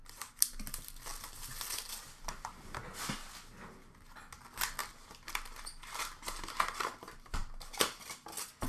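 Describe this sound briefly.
Trading card packs and their box being torn open by hand: wrappers and cardboard tearing and crinkling in irregular strokes.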